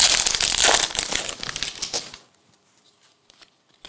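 Foil trading-card pack wrapper crinkling and tearing as it is peeled open by hand. The sound stops about two seconds in.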